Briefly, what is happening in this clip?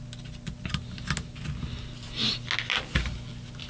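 Scattered small clicks, taps and light scrapes of metal and plastic as an Angel paintball marker is handled and its grip panel is taken off with a hex key. Under them runs a faint steady low hum.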